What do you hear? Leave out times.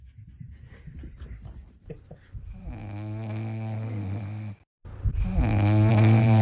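French bulldog puppy snoring in its sleep.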